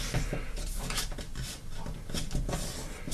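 A sheet of paper being folded down and creased by hand on a wooden table: irregular rustling and rubbing strokes as the fingers run along the fold. A brief louder low sound comes near the end.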